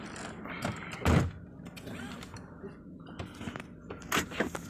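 Two heavy thuds of car doors being shut from inside the cabin, about three seconds apart, with faint clicks and rustling between them.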